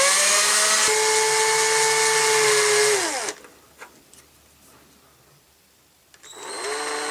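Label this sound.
drill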